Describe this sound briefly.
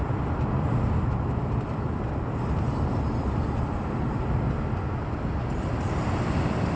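Steady road and engine noise heard from inside a moving car's cabin, dominated by a deep low rumble.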